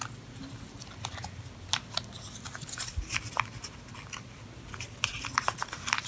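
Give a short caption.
Origami paper being folded and creased by hand: faint, irregular crinkles and crackles of the paper, coming in clusters.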